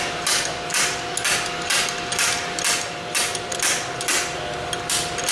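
Slide hammer being worked, its sliding weight knocking against the stop in a steady run of sharp metal knocks about twice a second, pulling the outlet valve plug out of the pump manifold.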